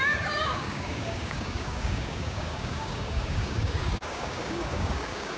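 Wind buffeting a phone microphone outdoors, a steady low rumble, with a short high-pitched voice about half a second in and a brief dropout in the sound a little after four seconds.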